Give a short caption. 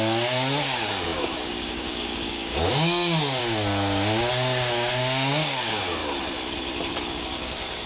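Two-stroke chainsaw on a homemade pivoting guillotine stand idling.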